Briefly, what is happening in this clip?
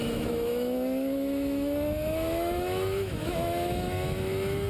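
Racing superbike engine heard on board at race pace, with wind rush over the bike.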